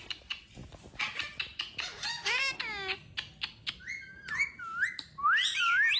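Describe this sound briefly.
Indian ringneck (rose-ringed) parakeet calling. After a quick run of clicks, it gives a string of short whistled, warbling calls that swoop up and down in pitch, with brief pauses between them.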